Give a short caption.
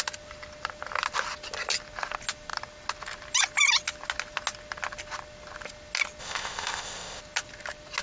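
Plywood model parts clicking and clacking against each other and the workbench as they are handled and fitted together: many short, irregular knocks.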